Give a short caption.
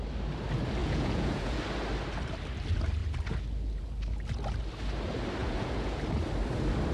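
Waves washing onto a sandy beach.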